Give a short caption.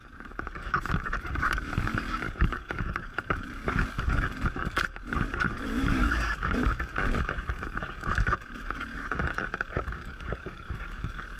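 Dirt bike engine running under a constantly changing throttle on rough singletrack, the note rising and falling, with knocks and rattles from the bike bouncing over the trail.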